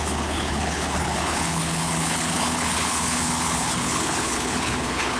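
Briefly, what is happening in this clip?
Heavy trucks and other traffic passing on a busy highway: diesel engines running with a steady low drone under tyre and road noise.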